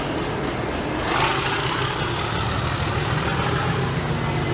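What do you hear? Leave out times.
Class 37 diesel locomotive's English Electric V12 engine running.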